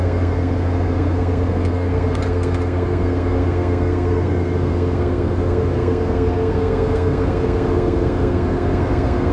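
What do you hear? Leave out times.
Steady in-flight cabin drone of a Boeing 717's rear-mounted Rolls-Royce BR715 turbofans, heard from a seat right beside the engines.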